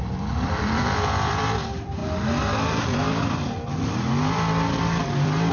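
High-horsepower lifted mud trucks' engines revving hard as they rip through the mud pit. The pitch climbs and drops again and again as the throttle is worked.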